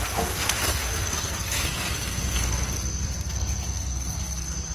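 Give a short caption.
Corn leaves rustling with a few light clicks as a person moves and crouches among the corn plants, over a continuous high insect trill.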